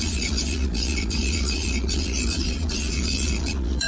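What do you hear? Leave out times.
Wire whisk beating a dressing in a bowl.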